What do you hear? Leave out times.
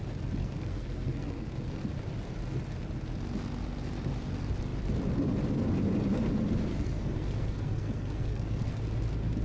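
Heavy rain pattering on a moving car's roof and windshield, heard from inside the car, with tyre hiss on the wet road and a low engine hum.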